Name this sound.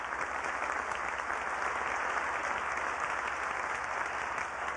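applause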